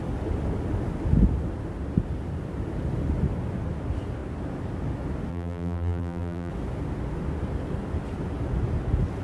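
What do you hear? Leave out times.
Steady rushing wind noise on an outdoor microphone, heaviest in the low end, with a few brief low thumps of buffeting.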